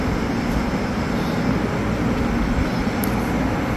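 Steady low background rumble, with one faint click about three seconds in.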